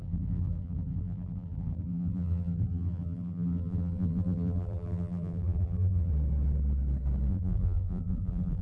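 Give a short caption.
Yamaha MT-09's inline three-cylinder engine under way.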